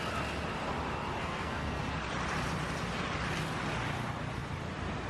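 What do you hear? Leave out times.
Steady outdoor street ambience: a low, constant rumble of road traffic.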